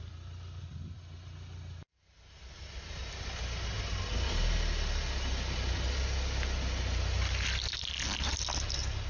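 Car engine running low and steady, cutting out briefly about one and a half seconds in and then building again as the tyre creeps forward. Near the end comes a crackling crunch as the tyre crushes a plastic container of water beads.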